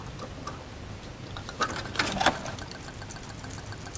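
A short clatter of sharp clicks about two seconds in, as the fuel line's quick-connect fitting is worked off the fuel filter with a disconnect tool. It is followed by a faint, fast, even ticking.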